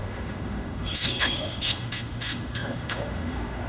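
A person making a quick series of about seven short, high-pitched kissing squeaks, the lip-smacking call used to coax a dog toward food; the first squeak is the loudest.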